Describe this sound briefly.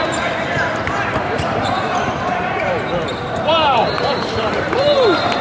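Basketball game in play: sneakers squeaking on a hardwood court and a ball bouncing, over background voices of spectators in a large hall.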